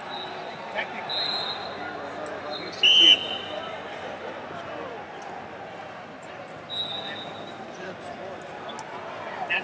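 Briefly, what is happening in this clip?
Wrestling-arena ambience: referees' whistles blow short blasts several times from neighbouring mats over continuous crowd chatter and shouts.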